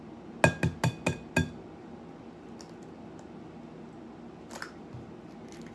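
An egg rapped five times in quick succession against the rim of a glass mixing bowl, each tap with a brief glassy ring. A few seconds later comes a soft crackle as the shell is split open.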